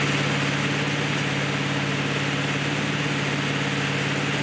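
Tow boat's engine running steadily at towing speed, a constant low hum, over the rushing water of its wake, heard from on board at the stern.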